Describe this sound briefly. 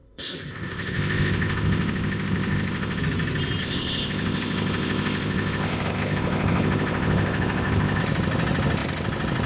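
Loud, steady street noise: a crowd of people talking over one another, mixed with motor vehicles running.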